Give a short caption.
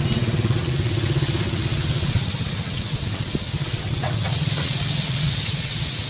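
Chinese fried dough sticks (youtiao) deep-frying in hot oil in a large metal pan.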